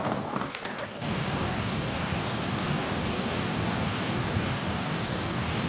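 Steady noise of wind and breaking surf on a camcorder microphone, with a brief dip about half a second in.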